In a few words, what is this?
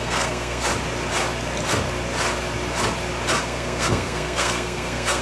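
tow hook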